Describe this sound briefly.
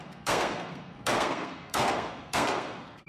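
Handgun shots in an indoor range, each with a ringing echo.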